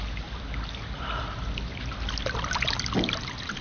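Hot-spring water pouring from a wooden spout into a bath pool, a steady trickle and splash that turns close and crisp about two seconds in.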